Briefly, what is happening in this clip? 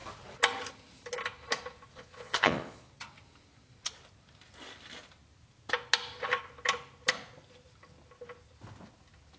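Ratchet of a manual torque wrench clicking in quick runs, each click with a slight metallic ring, as it tightens the oil drain bolt into the oil pan, with scattered knocks of handling the tool.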